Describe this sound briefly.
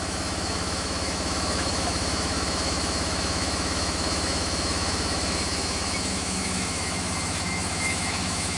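Belt-driven sawmill band saw running steadily as its blade rips lengthwise through a long mahogany log. The hiss of the cut shifts in tone a few times along the way.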